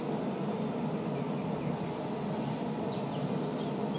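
Steady rushing noise of a grill running on high heat, with beef fillets sizzling on a hot salt block.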